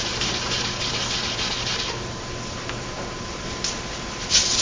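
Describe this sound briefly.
Hand wet-sanding with 500-grit wet/dry sandpaper, flattening a urethane clear coat on a woodgrain glove box door.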